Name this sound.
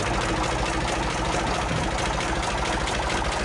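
tractor engine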